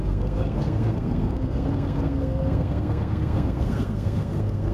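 Volvo B7TL double-decker bus running with its engine cooling fan loud: a steady low drone, with a fainter tone that slides up and then back down in pitch midway.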